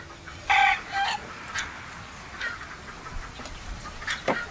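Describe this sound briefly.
Chickens clucking.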